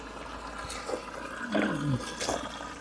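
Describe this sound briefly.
Water from a garden hose pouring into a 100-litre steel drum packed with quartz crystals, splashing steadily over the stones, with a few sharp clicks among it.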